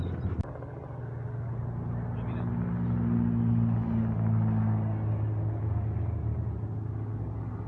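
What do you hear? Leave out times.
Trophy-truck race engines.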